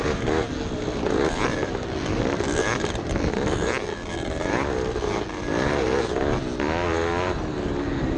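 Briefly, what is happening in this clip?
Vintage racing motorcycle engine revving hard, its pitch rising and falling again and again as the throttle opens and closes.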